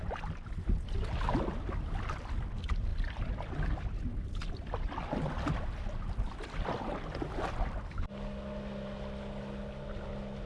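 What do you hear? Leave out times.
Wind rumbling on the microphone and water splashing around a canoe on the lake.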